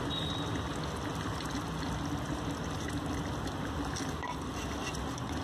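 Mutton masala cooking in oil in an open clay haandi: a steady sizzle, at the stage where the oil is rising back to the top. A light click about four seconds in.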